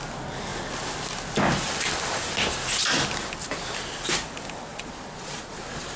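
About half a dozen irregular knocks and thumps over a few seconds, the loudest two a second and a half apart, over a faint steady hiss.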